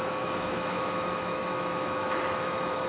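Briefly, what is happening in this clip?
Steady machinery hum and noise in a railway depot hall, with a few scattered clanks.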